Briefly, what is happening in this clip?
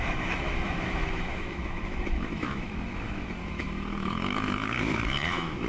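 Dirt bike engine revving up and down through the gears as it rides a motocross track, picked up by an on-board camera with wind buffeting the microphone.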